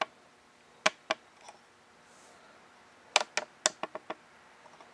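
A few sharp mechanical clicks: two about a second in, then a quick run of about five a little past three seconds, with no engine running.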